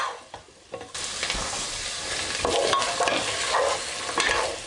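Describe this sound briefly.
Diced potatoes, carrots and onion frying in butter and oil in a saucepan, sizzling steadily, while a wooden spoon stirs them with repeated scrapes and knocks against the pan.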